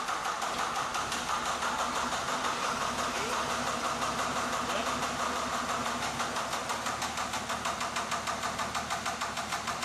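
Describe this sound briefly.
AMC Eagle engine running just after starting, with a rapid, rhythmic knock from inside the motor. The owner suspects bottom-end (rod) or wrist-pin noise.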